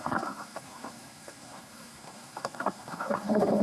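Light clicks and scratches of fingers and a small metal tool handling a screw on a throttle cable linkage, with a louder rubbing noise near the end as a finger presses over the phone.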